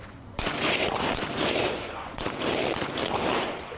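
Handgun shots on an outdoor range: four loud shots at irregular intervals of about half a second to a second, with a couple of fainter sharp cracks between them, each followed by a short echoing tail.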